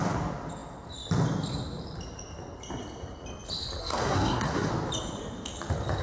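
A volleyball served and then struck several times during a rally, each hit a sharp slap that rings out in a large gym, with short high squeaks of shoes on the court floor between the hits.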